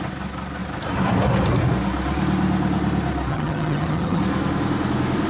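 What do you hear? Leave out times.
Six-wheeler mini dump truck's engine running as the truck is driven in traffic, its low note shifting as the throttle changes.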